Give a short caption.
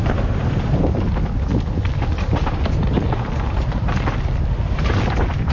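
Mountain bike riding fast down a dirt forest trail, heard from a rider-mounted camera: steady wind buffeting on the microphone, with tyres on loose dirt and scattered knocks and clatter from the bike over bumps.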